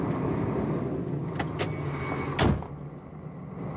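KAMAZ truck's diesel engine idling, heard from inside the cab as a steady low hum. Two small clicks come about one and a half seconds in, then a loud single thump about two and a half seconds in, after which the hum is quieter.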